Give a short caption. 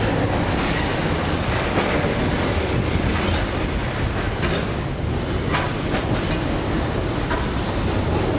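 Freight train's loaded container wagons rolling steadily past on the track, with occasional sharp knocks from the wheels.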